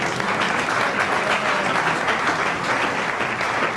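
Theatre audience applauding: many hands clapping in a steady, dense patter.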